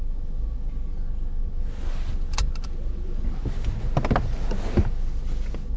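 Steady low rumble of a car's cabin, with a run of clothing rustles and short breathy, sob-like sounds in the middle as two people hug in the back seat.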